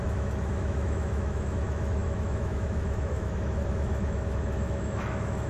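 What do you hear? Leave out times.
Ferry's engines droning steadily while under way, a low hum with a few steady tones, over a constant rush of wind and water on the open deck.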